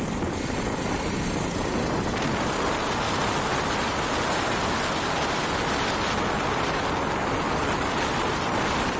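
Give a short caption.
Bajaj Pulsar 220F's single-cylinder engine running while the bike rides along at road speed, almost buried under a steady rush of wind and road noise.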